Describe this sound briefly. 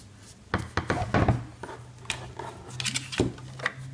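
Cut cardstock and patterned paper pieces being handled and pressed onto a corrugated card base: irregular rustling, crinkling and sharp paper clicks in short bursts.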